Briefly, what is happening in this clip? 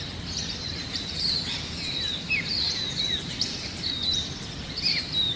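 Birdsong: many small birds chirping and twittering all through, with a low steady rumble beneath.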